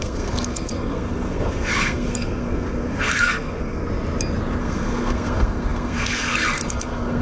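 Wind rumble on the microphone over a boat on open water, with a few short splashes as a hooked zander is brought to the landing net beside the boat.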